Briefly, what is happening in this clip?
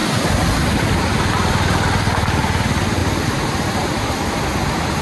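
Steady rush of a large waterfall.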